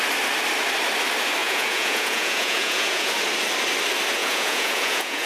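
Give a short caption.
Ocean surf breaking and washing up the beach, a steady rushing hiss.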